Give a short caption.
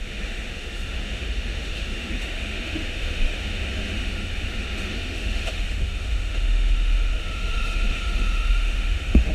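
Steady drone of the jump plane's engines inside the cabin.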